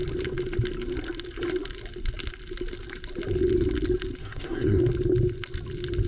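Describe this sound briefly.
Underwater sound picked up by a submerged camera.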